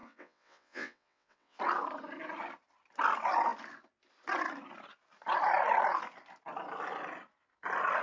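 Small black dog growling in repeated bouts, each up to about a second long, with short breaks between them.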